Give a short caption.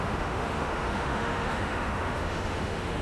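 Boeing 737 airliner's jet engines rumbling as it rolls out along the runway after touchdown; the steady noise slowly fades as the plane moves away.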